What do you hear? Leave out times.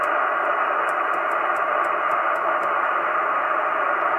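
Cybernet Beta 1000 FM CB radio's speaker giving steady, even receiver hiss with the squelch open: no station is heard on any channel. Faint scattered clicks come as the channel switch is turned.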